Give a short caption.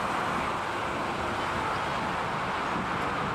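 Boeing 747-8's four GEnx-2B turbofan engines making a steady jet roar as the airliner touches down.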